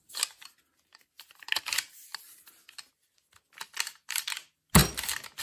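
Scattered clicks and knocks of a Mossberg 590 pump shotgun being handled and turned over while its barrel is refitted, with one sharp, loud knock about four and a half seconds in.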